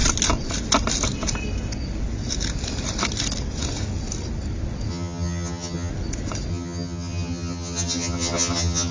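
Emery paper scratching back and forth over the rusted contact points of a clothes iron's thermostat, a quick run of short scrapes, busiest near the start and again near the end. The rust is being sanded off so the contacts touch again and the iron heats.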